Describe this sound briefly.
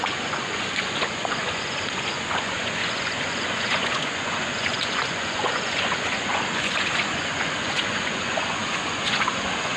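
Irregular splashes and sloshing of wading through shallow water, with scattered short clicks over a steady hiss.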